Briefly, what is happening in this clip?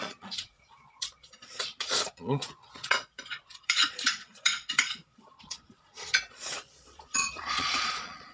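Metal fork and spoon clinking and scraping against a plate of rice and pork during a meal, in irregular short clicks.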